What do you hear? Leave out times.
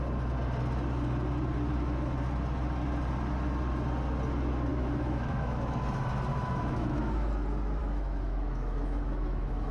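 U650 tractor's four-cylinder diesel engine running steadily under way, heard from inside the cab.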